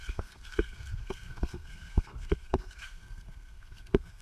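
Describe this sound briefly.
Irregular knocks and clatter close to the microphone of a camera strapped to a rig, over a low rumble and a faint steady high whine.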